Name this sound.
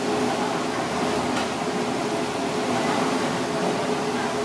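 kitchen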